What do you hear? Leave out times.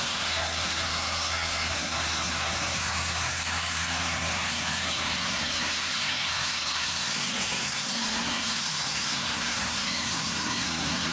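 Boat engines running hard under heavy load as long-tail boats push upstream through a sluice gate against a strong current, over the rush of fast, churning water. The engine pitch holds steady.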